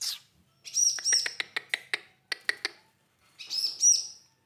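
Wild bar-winged prinia calling in its cage: a quick run of sharp chip notes, then two ringing arched call notes near the end. These are the agitated calls of a freshly caught bird that has not yet settled.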